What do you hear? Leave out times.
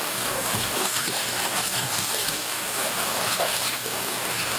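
A few sharp clicks and knocks of a knife working through a surgeonfish on a plastic cutting board.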